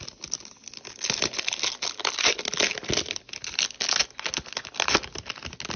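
Foil wrapper of a 2019-20 Hoops basketball card pack crinkling and tearing as it is opened by hand, a dense run of crackles.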